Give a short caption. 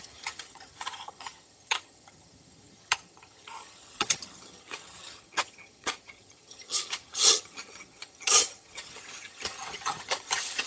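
A spoon scraping and clicking against a metal mess tin while food is scooped up and eaten: scattered taps and short scrapes in clusters, with quiet stretches between.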